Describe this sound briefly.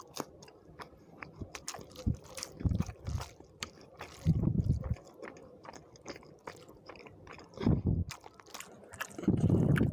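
Close-miked eating sounds of a man eating fish curry and rice by hand: wet chewing and lip smacking.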